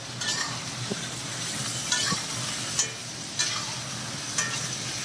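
Raw chicken pieces sizzling in hot ghee in a metal karahi while a metal spatula stirs them, scraping against the pan several times. This is the early bhunna stage of frying the chicken in ghee.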